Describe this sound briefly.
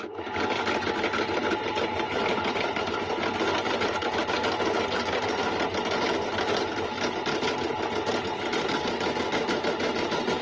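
Benchtop drill press running steadily, its bit boring a clearance hole down through a small wooden block.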